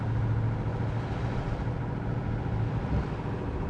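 An engine running steadily: a constant low hum that holds one pitch throughout.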